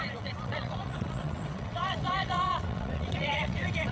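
Soccer players shouting and calling to each other across the pitch, loudest in two calls in the second half, over a steady low outdoor rumble. A single sharp ball kick about a second in.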